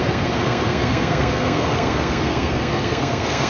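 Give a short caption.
Tokaido Shinkansen N700S train rolling in along the platform to stop, its cars passing with a steady low rumble.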